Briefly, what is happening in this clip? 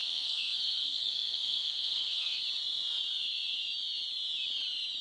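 Whistling fireworks fired from the ground.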